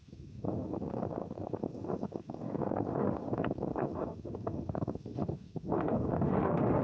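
Wind buffeting the microphone in irregular gusts, much stronger from about five and a half seconds in.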